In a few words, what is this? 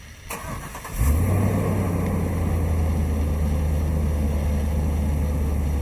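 street sweeper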